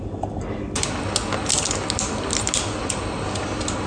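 Irregular light clicks and clinks of jars and kitchen utensils being handled, starting about half a second in, over a low room hum.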